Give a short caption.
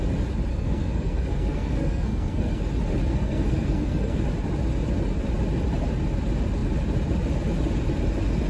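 Steady road and tyre rumble with engine hum inside the cabin of a 2021 Porsche Macan S cruising at highway speed; the noise is mostly low and even throughout.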